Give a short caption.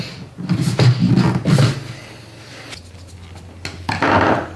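Scattered knocks, taps and clicks of wood and tools being handled on a workbench.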